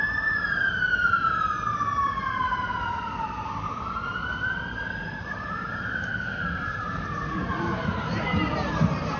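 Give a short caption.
Two emergency-vehicle sirens wailing out of step, each a slow rise and fall in pitch.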